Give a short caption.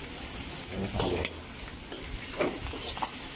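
Chicken and pork pieces sizzling in a steel wok.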